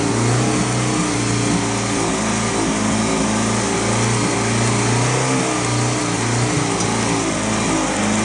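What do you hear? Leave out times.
Vehicle engine running steadily, its pitch wavering slightly as the revs rise and fall.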